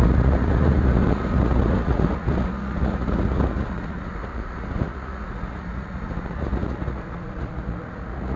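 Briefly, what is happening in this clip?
Motorcycle engine running on the move.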